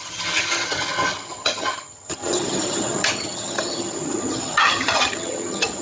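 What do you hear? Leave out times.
Metal ladle clinking and scraping against a frying pan and a steel bowl as meat is scooped out of broth, in irregular clinks.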